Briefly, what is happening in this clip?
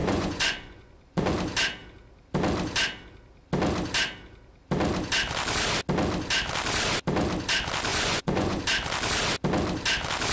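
Loud, heavy slamming impacts, each ringing briefly.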